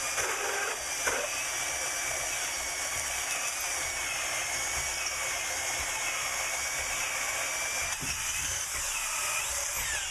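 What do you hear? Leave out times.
Two corded electric drills running at once, one driving a traditional hole saw and the other a Black Pointer Rapid Bore bit, boring holes through a timber beam. The motors give a steady whine whose pitch shifts a couple of times as the bits load up in the wood.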